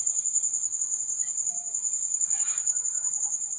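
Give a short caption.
Steady, high-pitched chirring of crickets with a fast, even pulse.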